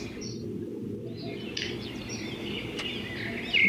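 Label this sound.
bird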